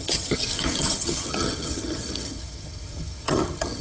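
Light clicks and rustling of wiring being handled as a connector is pushed onto the terminals of a dash rocker switch, with one sharper click about three and a half seconds in.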